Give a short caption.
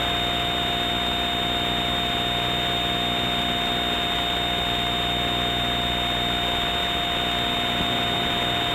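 Steady hiss and electrical hum with two constant whining tones, one mid-pitched and one high: the noise of the VCR and capture chain with no recorded sound on the tape.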